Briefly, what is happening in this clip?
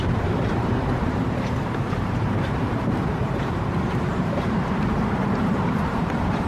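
Outdoor forest-path ambience: a steady low rumble.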